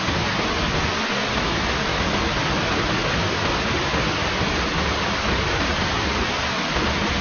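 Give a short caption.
Steady rain falling, an even hiss.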